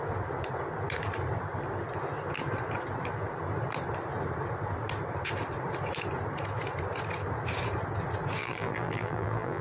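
Plastic blush compact and its cardboard box being handled: scattered sharp plastic clicks and brief scraping as the palette is slid out of the box and its clear hinged lid is opened.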